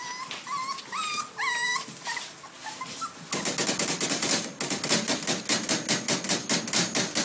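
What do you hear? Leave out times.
Month-old bully puppies whimpering in high, wavering squeals.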